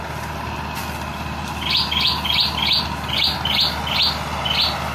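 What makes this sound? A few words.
bird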